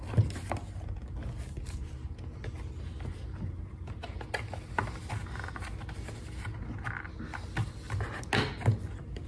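Plastic top cover of a Stihl FS110 trimmer's power head being worked and pried loose by hand: scattered small clicks and knocks, a sharp crack about eight and a half seconds in, and a louder clatter near the end as the stuck cover comes free.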